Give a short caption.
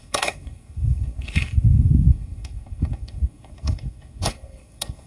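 Scattered sharp clicks and knocks of a Hatsan Torpedo 155 Vortex underlever air rifle being handled as it is cocked and loaded.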